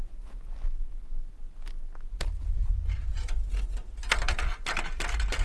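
Clicking and scraping as a trekking pole prods a rusty strip of tin on gravel, busiest in the last couple of seconds, over a low rumble of wind on the microphone.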